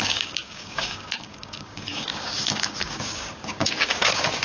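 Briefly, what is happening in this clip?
A square of origami paper being folded and creased by hand: irregular rustling and crinkling in bursts, with short, sharp strokes as the folds are pressed down.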